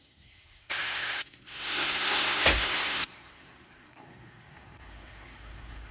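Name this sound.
sizzling food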